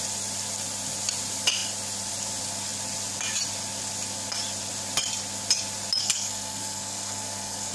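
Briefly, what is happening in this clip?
Hot vegetable oil sizzling steadily in a frying pan as chopped onions are tipped in over garlic, ginger and whole spices.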